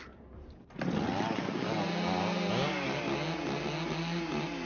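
A scream cuts off at the very start. About a second in, two gas-powered hand-held saws start up and are revved over and over, their engine pitch rising and falling.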